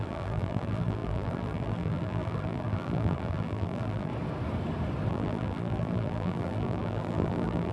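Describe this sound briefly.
Wind buffeting a chest-mounted camera's microphone while riding a bicycle, over a steady rumble of road noise.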